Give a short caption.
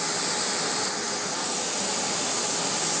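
Gravity-feed compressed-air spray gun hissing steadily as it sprays chrome coating.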